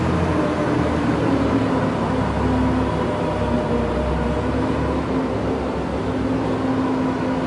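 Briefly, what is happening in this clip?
Zamboni ice resurfacer running with a steady engine hum.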